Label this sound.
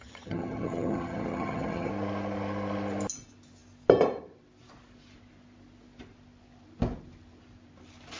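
electric mixer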